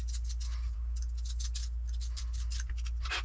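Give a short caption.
Small RC kit parts being handled on a workbench: light scratchy scraping and soft clicks.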